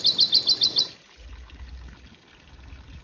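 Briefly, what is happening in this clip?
Bird singing two fast, high trilled phrases.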